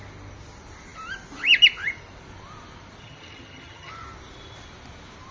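Cockatiel calling and whistling. A quick burst of loud chirps comes about one and a half seconds in, followed by soft rising whistle notes about every second and a half.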